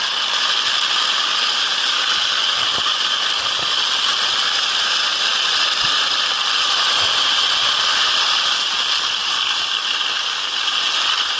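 Skis sliding fast over snow, a steady hiss with little low rumble.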